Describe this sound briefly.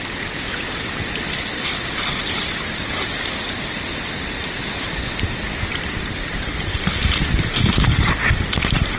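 Steady rush of a fast river running over rocks.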